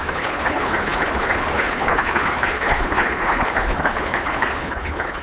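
Audience applauding, a dense patter of many hands clapping that begins at once and thins out near the end.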